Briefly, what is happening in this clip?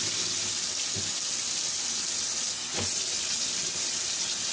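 Kitchen faucet running into a stainless steel sink.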